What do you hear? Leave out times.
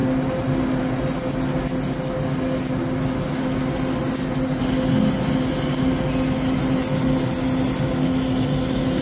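Flux-cored arc welding (FCAW) with CO2 shielding gas on a vertical 3G joint: a steady sizzling arc.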